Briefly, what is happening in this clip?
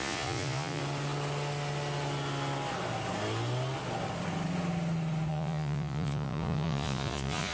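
Small propeller airplane's engine heard from inside the cabin, running steadily with its tone creeping slightly upward.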